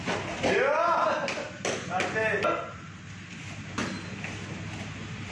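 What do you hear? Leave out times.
Sparring with boxing gloves and padded body protectors: sharp slaps and thuds of strikes landing at irregular moments.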